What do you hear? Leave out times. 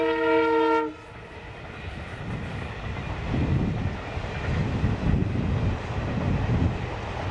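A passenger train of blue coaches passing.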